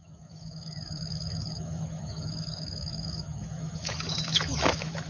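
Outdoor rural ambience: a steady low hum under a steady high-pitched whine, with two short high trills in the first three seconds and a cluster of sharp clicks and taps about four to five seconds in.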